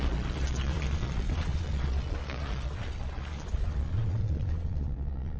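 Intro sound-design effect of a deep, continuous rumble with crackling like breaking stone, its crackle thinning out near the end.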